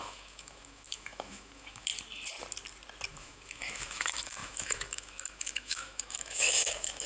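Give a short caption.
Hard candy beads of a candy necklace being bitten on the string and crunched between the teeth: faint, irregular crunches and clicks.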